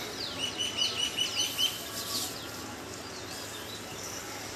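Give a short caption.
Birds calling.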